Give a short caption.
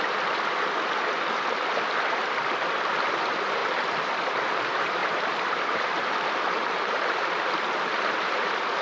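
Shallow rocky stream running over stones and small riffles: a steady, even rush of water.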